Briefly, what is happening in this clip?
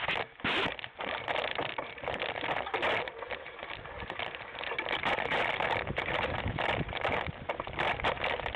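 Mountain bike riding over a rough dirt trail, picked up by a camera mounted on the bike's front end: continuous rattling and clattering with many sharp knocks as the wheels hit bumps.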